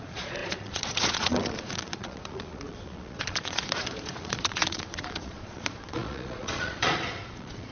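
Crinkling and sharp clicks of something being handled, in two clusters about a second in and again between three and four and a half seconds in, over a low room hum.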